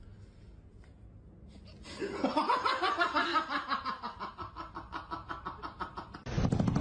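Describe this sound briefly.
People laughing in several bursts of quick, rhythmic pulses.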